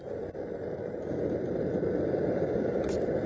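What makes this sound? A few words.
camping stove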